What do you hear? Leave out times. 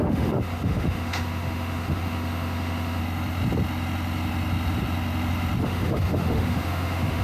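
High-clearance crop sprayer's engine idling steadily.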